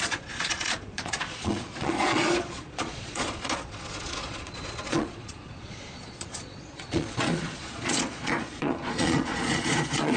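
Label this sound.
tape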